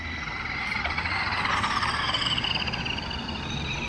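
Small brushed electric motor and gearbox of a toy RC monster truck whining as it drives, the pitch wavering up and down with the throttle and growing somewhat louder.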